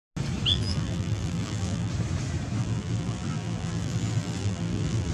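Steady low outdoor background rumble, even in level throughout, after a brief silent gap at the start; a single short high chirp about half a second in.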